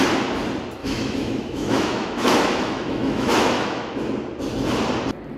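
Firecrackers going off one after another: about eight deep bangs in quick succession, each with a fading echo, stopping abruptly about a second before the end.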